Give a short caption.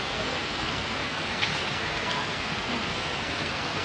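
Steady rushing of a small waterfall, an even hiss of falling water.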